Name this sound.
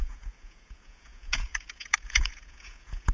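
ice axe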